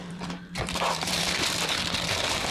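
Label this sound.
packaging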